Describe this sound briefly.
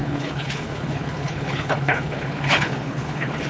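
Excavator engine running steadily from inside the cab while ore and rocks clatter irregularly into a steel hopper and rattle through a turning trommel scrubber.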